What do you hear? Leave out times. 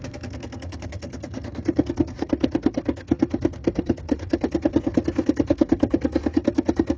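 Rapid, even knocking from under a Mercedes-Benz W124 with the engine running, over a steady low hum. It comes from the driveshaft (cardan shaft) centre support, whose rubber mount has split apart.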